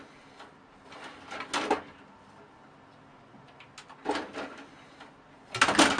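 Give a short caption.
Irregular knocking, scraping and rattling of objects as a kitten scrabbles around behind a computer case and curtain. A few louder clattering bursts stand out, with quieter taps and scuffs between them.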